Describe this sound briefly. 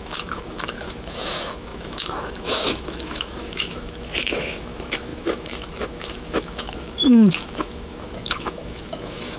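Close-miked chewing and lip-smacking of someone eating shrimp in coconut sauce with rice, with many sharp wet clicks and occasional crunches.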